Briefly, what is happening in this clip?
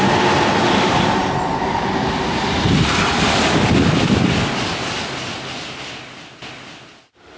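Hitachi Class 395 'Javelin' electric multiple unit trains moving past a station platform, in several edited stretches.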